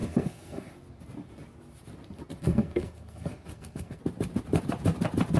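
Cardboard box being handled and its tight lid worked off: a few knocks as the box is moved, then fast, scratchy rubbing of hands and cardboard sliding on cardboard that grows louder toward the end.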